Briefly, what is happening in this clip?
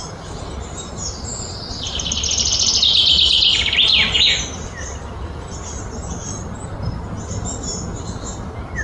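Outdoor birdsong.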